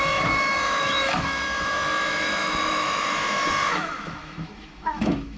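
Electric log splitter's motor running with a steady whine as the ram drives through a log and splits it, with a sharp click about a second in; the motor cuts off about three and a half seconds in, and a short knock follows near the end.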